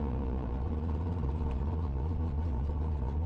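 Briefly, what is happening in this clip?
V8 engine of a 1983 Ford Ranger drag truck running loudly, heard from inside the cab.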